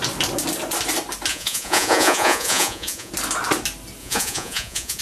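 Mustard and cumin seeds spluttering in hot coconut oil in a small pan: a dense, irregular crackle of sharp pops.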